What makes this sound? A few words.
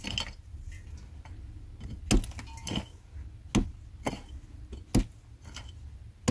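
hand tool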